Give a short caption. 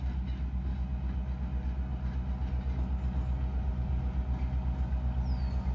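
EMD GP7 diesel locomotive's 16-cylinder 567 engine running with a steady low drone that grows gradually louder as the locomotive approaches.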